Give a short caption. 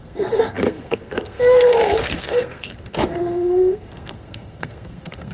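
Compressed cornstarch chunks crunching and squeaking as they are crushed.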